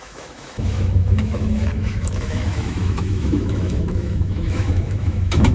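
Old lift car travelling: a steady low rumble and hum that sets in about a second in, with a few knocks near the end.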